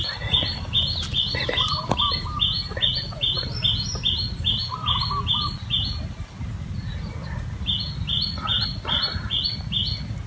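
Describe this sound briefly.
Frogs calling after rain.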